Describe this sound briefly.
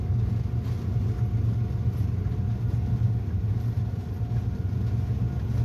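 Diesel locomotive running at speed, heard from inside its cab: a steady, loud low drone of the engine and running gear on the rails.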